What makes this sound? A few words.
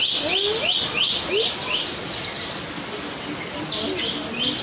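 chirping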